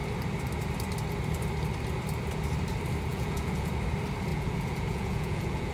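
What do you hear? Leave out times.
Cabin noise of an Airbus A340-500 taxiing on its four Rolls-Royce Trent 500 engines: a steady low rumble with a thin, even engine whine on top.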